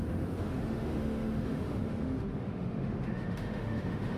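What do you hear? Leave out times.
Steady low rumble of the rescue vessel's machinery and the storm sea, heard from inside the ship through its window, with occasional rattles and knocks.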